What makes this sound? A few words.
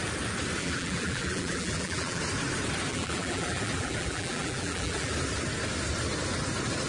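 surf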